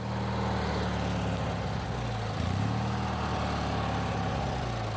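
Bolens ST10 garden tractor's swapped-in big twin-cylinder engine running steadily, a low, even engine note that wavers slightly in pitch now and then.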